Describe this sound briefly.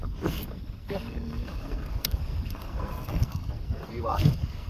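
A nylon cast net being hauled hand over hand out of the water onto a boat's bow, with irregular splashing and water streaming off the wet mesh, over a low wind rumble on the microphone.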